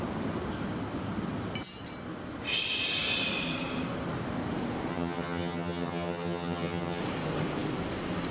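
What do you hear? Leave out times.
Chrome sockets and hand tools being handled while rust is cleaned off them.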